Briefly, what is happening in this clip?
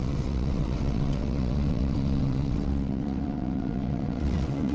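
A bus heard from inside the passenger saloon, driving along.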